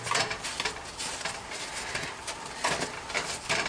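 Baked dog treats being flipped over by hand on a metal sheet pan: a few light clicks and taps as the treats and a small utensil meet the pan, one near the start and two near the end.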